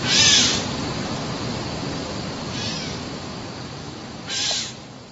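Three short, faint animal calls, about half a second in, near the middle and near the end, each ending in a falling pitch, over a faint steady high tone.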